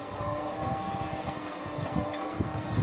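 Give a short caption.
Hand-cranked forge blower whirring steadily as it is spun to feed air to a coal fire, its whine wavering slightly in pitch with the cranking speed.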